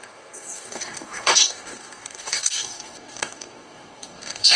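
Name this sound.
toy cars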